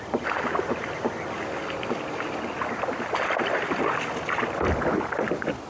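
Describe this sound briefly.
Hooked fish thrashing and splashing at the surface of the water, amid scattered knocks and clicks from the kayak and fishing gear.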